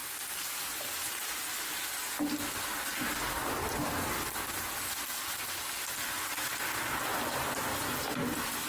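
Mashed potato and onions sizzling in oil in a frying pan, with a steady hiss, stirred with a wooden spoon that knocks against the pan about two and a half seconds in and again near the end.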